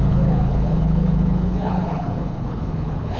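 A steady low hum fills a pause in the talk, with a faint murmur partway through and a short hiss near the end.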